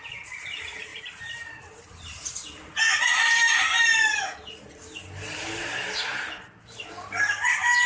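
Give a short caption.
Roosters crowing.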